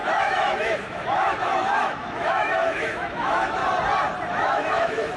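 Crowd of protesters shouting a slogan in unison, many voices together in a rhythmic chant that repeats about once a second.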